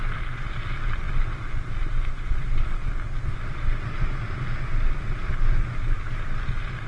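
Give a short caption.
Mountain bike ridden fast over gravel double-track, recorded on a bike-mounted GoPro: steady wind buffeting on the microphone over the rumble of knobby tyres on gravel.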